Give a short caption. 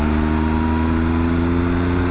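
Triumph Tiger 1200's inline three-cylinder engine accelerating through the gears.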